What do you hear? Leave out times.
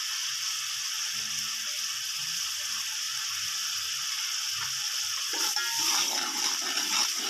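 Spiced masala sizzling steadily in a large aluminium cooking pot.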